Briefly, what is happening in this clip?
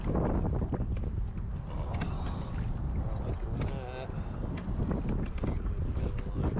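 Steady wind rushing and buffeting over an open-air microphone.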